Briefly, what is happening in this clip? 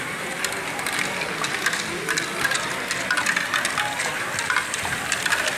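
LEGO Great Ball Contraption modules running: small plastic balls clicking and rattling through the tracks, lifts and gear-driven mechanisms, with many irregular sharp clicks over a steady mechanical hum.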